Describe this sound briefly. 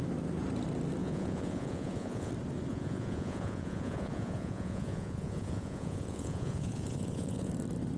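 Motorcycle engines running under way in a group ride, the nearest one loudest.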